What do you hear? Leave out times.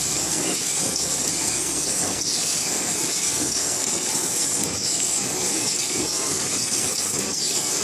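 Automatic hardcover board case making machine running continuously with a loud, steady mechanical clatter.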